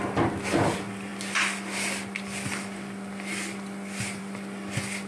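Halušky dough of blended potato, flour and salt being stirred in a bowl: irregular soft scrapes and knocks, with a few brief swishes, over a steady low hum.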